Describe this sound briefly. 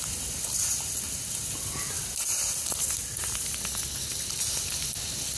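Broth bubbling in a metal wok over an open wood fire.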